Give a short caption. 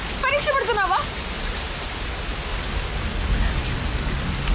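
Heavy rain falling steadily.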